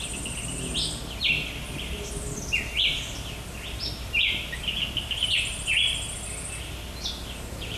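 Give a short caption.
Wild birds chirping: short, sharp calls in quick runs.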